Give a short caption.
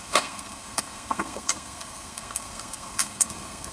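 A few sharp single knocks and taps of tools and wood on a wooden bench, about five spread out with quiet between them.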